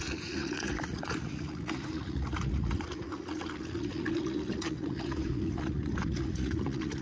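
A boat's motor running steadily, with water splashing and trickling against the hull and scattered light knocks.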